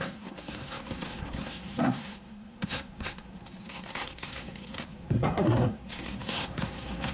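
Plastic wrapping and foam packaging rustling and crinkling as they are handled, while a small plastic bag of pry tools is pulled out of the wrapping. A few dull knocks come in, the loudest about five seconds in.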